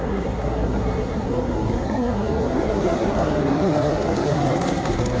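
Sea surf washing and breaking over rocks, with wind buffeting the microphone. A light run of clicks comes near the end.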